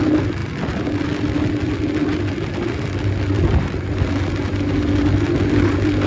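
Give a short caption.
Motorcycle engine running at a steady cruise, its note dipping slightly now and then with the throttle, with wind rushing over the microphone.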